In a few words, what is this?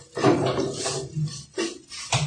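spatula on pan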